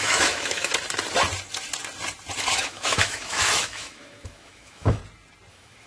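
Plastic courier mailer bag rustling and crinkling as a folded T-shirt is pulled out of it, for about four seconds. Then it goes quiet, apart from a single dull thump about four and a half seconds in.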